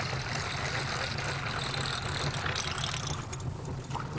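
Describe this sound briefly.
Small wooden river boat's engine running steadily at low speed, a constant low hum, with a few light clicks over it.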